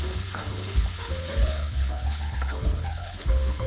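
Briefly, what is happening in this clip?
Chicken and vegetables frying and sizzling in a pan while being stirred.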